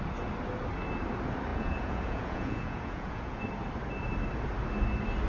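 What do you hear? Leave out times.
City street traffic.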